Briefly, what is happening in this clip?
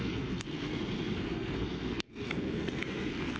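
Thunderstorm wind buffeting the microphone, with rain and a heavy, steady low rumble.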